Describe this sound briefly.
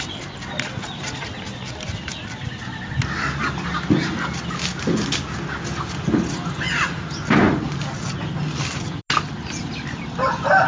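Chickens clucking.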